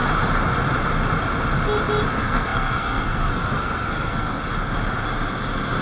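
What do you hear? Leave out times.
Motorcycle riding at road speed, heard from the bike: a steady engine and wind rumble.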